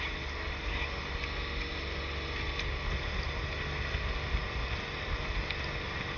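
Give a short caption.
Tow boat's engine running steadily under way, with wind and the rush of water from the wake.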